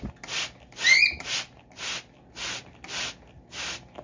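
Hand spray bottle misting in quick squirts, about two a second. About a second in, a cockatiel gives one short rising chirp.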